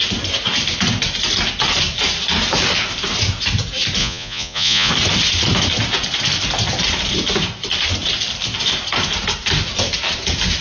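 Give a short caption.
A large dog barking as it goes after a broom being pushed across a hard floor, over a steady scraping hiss.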